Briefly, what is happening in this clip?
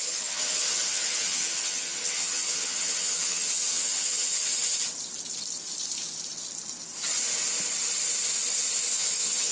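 Water spraying from a garden-hose nozzle on its shower setting, hissing and splattering onto a metal gas grill.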